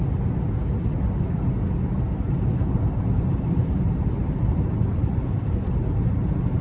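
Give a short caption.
A car driving on the road: steady tyre and engine noise, a low even rumble.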